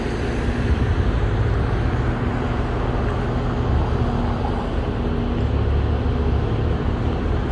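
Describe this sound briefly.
Outdoor town-square ambience: a steady low rumble with a faint steady hum, of the kind distant road traffic makes.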